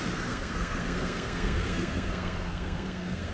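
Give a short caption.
Steady wash of surf and wind with a low, even engine drone running through it.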